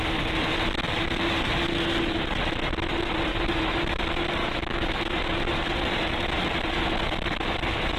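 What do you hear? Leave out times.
Old fire truck's engine and drivetrain running under way, heard loud inside the cab as a steady drone with a constant hum.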